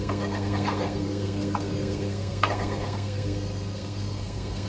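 Kitchen knife cutting carrot pieces on a plastic cutting board: a few slow, irregular taps of the blade against the board over a steady low hum.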